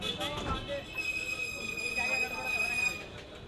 The Mall Road, Mussoorie, Uttarakhand, Inde - Bus & Taxi Station - Mussoree
Bus & Taxi Station - Mussoree
Ambiance
Uttarakhand, India, 30 May